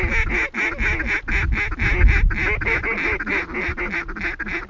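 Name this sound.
waterfowl flock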